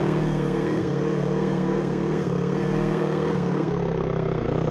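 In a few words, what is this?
motorcycle engine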